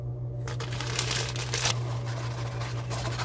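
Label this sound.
pouring powder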